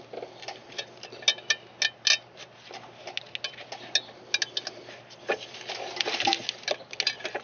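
Irregular metallic clicks and clinks as a steel bracket bolt is worked by hand into the alternator and power steering pump bracket, with a brief scraping rustle about six seconds in.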